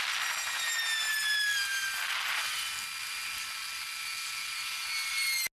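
Gasket scraper scraping old gasket off the cover flange of a Dana 35 differential housing: a thin, scratchy rasp in short strokes, strongest near the start and again about two seconds in. A thin falling tone sounds over it for about a second and a half, and everything cuts off abruptly just before the end.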